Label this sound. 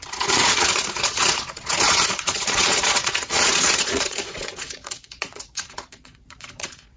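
plastic bag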